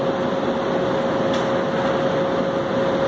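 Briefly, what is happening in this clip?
A WAP7 electric locomotive standing with its cooling blowers running: a steady, loud whirring rush with a constant hum tone.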